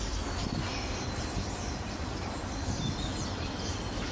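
Outdoor trackside background noise: a steady low rumble with faint bird chirps high above it, cutting off abruptly near the end.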